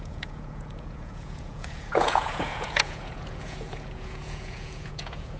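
A hooked tilapia splashing at the water's surface as it is brought to the landing net, with one loud splash about two seconds in and a sharp knock about a second later.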